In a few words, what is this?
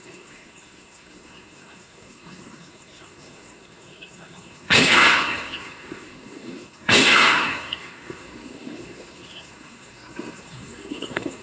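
gunshot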